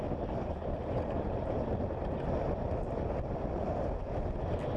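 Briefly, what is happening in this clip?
UTV (side-by-side) engine and drivetrain running steadily at cruising speed on a smooth dirt road, mixed with tyre and road noise.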